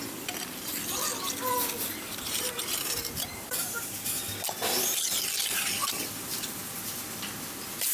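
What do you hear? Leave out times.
Small handling clicks and knocks.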